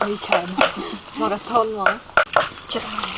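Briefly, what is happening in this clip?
Kitchen knife chopping carrots on a thick wooden chopping board: sharp, irregular knocks of the blade on the wood.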